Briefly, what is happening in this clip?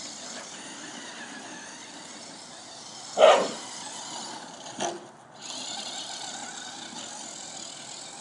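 Electric radio-controlled car (Duratrax Evader) running across grass, its motor giving a steady high whine that stops briefly a few times. A dog barks sharply a few times over it.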